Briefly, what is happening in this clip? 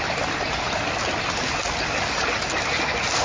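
Shallow stream trickling steadily.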